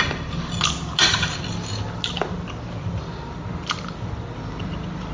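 A person eating rice with a spoon: a handful of sharp clicks and taps of the spoon and food against the plate, the loudest a little over half a second in, with soft chewing between them.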